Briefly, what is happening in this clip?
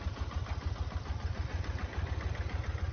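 2003 Kawasaki Vulcan 1500 Classic's liquid-cooled four-stroke V-twin idling with a steady, even beat, running well.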